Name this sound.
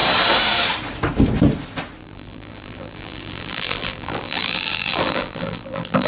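power drill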